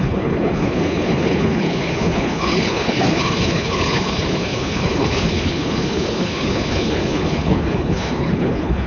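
Inside an R46 New York subway car running at speed through a tunnel: a steady, loud rumble of wheels on rail and the car's running gear.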